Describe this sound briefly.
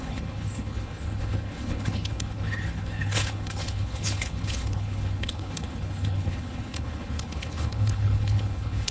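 House sparrows feeding at a seed saucer.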